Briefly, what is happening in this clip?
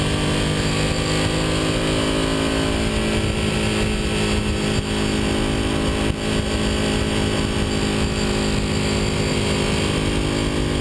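Vintage motorcycle engine heard from the rider's seat, running at road speed with steady wind noise on the microphone.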